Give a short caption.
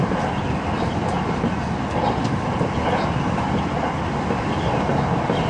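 Electric commuter train running at speed, heard from inside the front car: a steady rumble of wheels on rail with occasional sharp clicks.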